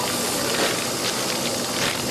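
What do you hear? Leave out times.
Electric mixer running steadily, with a constant motor hum and the churn of the scraper arm through a thick fudge mixture in a steel bowl.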